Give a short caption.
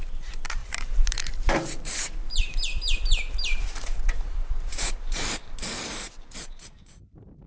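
Aerosol spray paint can spraying black paint onto a metal frame in a series of short hisses.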